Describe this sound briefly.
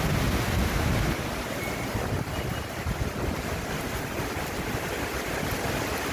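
Heavy rain falling, a steady dense hiss.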